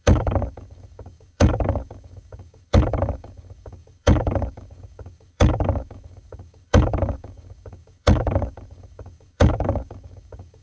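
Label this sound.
water bottle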